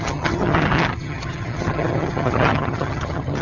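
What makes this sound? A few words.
scooter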